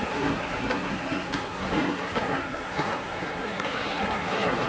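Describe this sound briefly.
Passenger coaches of a steam-hauled train rolling past at close range, wheels clicking steadily over the rail joints.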